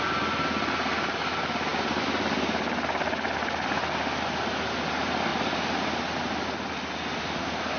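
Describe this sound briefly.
Airbus A321neo's Pratt & Whitney PW1100G geared turbofans at taxi power.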